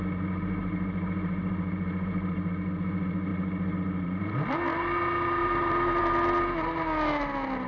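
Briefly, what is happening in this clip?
Formula Student race car's drivetrain running steadily at low speed.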